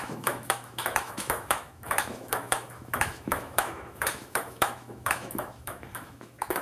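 Table tennis rally of forehand drives: the ball clicking off the paddles and bouncing on the table in a steady rhythm, about four impacts a second. A faint steady low hum underneath.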